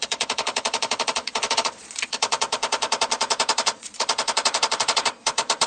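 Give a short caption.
Quick runs of hammer taps on a steel wedge being driven into the top of a hatchet's wooden handle through the eye of the head, with a metallic ring, stopping briefly several times.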